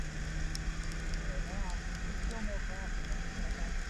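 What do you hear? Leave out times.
BMW E36 328is straight-six engine running at steady part throttle at about 45–50 mph, heard from inside the cabin over a heavy rumble of road and wind noise. Faint crackling ticks come and go over the top.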